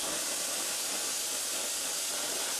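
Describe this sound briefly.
Plasma cutter hissing steadily as it cuts through a steel bumper.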